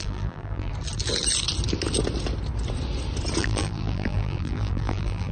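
Crunching, rustling handling noise from a hand-held phone being moved about, with scattered clicks, over a steady low rumble.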